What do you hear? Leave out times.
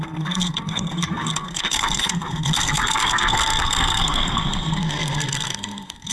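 A motor running steadily, its pitch wavering up and down.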